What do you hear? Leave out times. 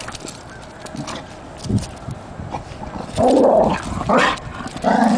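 A Chow Chow and a West Highland White Terrier growling in play as they wrestle: a long run of short growls with brief pauses between them.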